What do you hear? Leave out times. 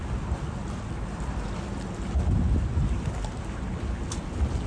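Wind buffeting the microphone: an uneven low rumble that swells in gusts.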